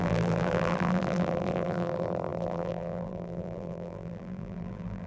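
Volvo rally car driving past at speed, its engine running hard at high revs with a steady note. The sound is loudest in the first couple of seconds, then fades as the car pulls away.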